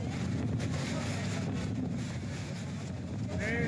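Strong storm wind buffeting a phone's microphone, a steady low rumble. A voice calls out briefly near the end.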